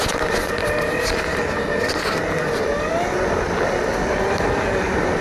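Segway electric drive motors whining, the pitch sliding up and down as the rider speeds up and slows, over a steady rushing noise. A few sharp clicks and knocks come in the first couple of seconds.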